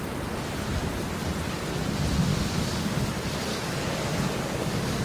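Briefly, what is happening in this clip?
Heavy rain falling steadily.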